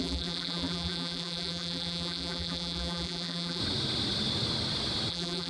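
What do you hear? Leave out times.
Steady, high-pitched chorus of insects, an even drone that holds without change.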